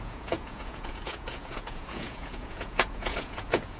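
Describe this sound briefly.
Irregular sharp clicks and light taps, about two dozen, from hands working foil-faced insulation against the timber ceiling frame above the cab. A low steady rumble sits underneath.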